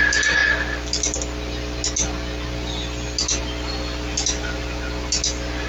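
Computer mouse clicking as a list is scrolled down, each click a quick press-and-release pair, about one a second, faint against near-silent room tone.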